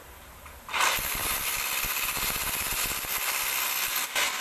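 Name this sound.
power drill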